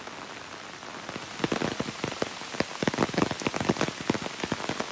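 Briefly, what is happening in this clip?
Steady rain falling.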